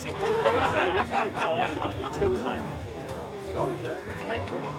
soundscape, processions, field recording
Tolpuddle, Dorset, UK, 18 July 2010